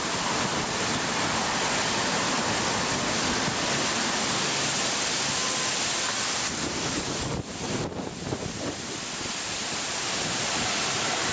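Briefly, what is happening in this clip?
Strong storm wind rushing through leafy tree branches and buffeting the microphone, a continuous loud rush that eases briefly now and then between gusts.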